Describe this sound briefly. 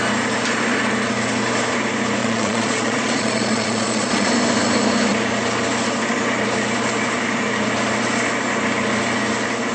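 Metal lathe running steadily under power while a single-point tool cuts internal threads in the bore of a chuck backing plate.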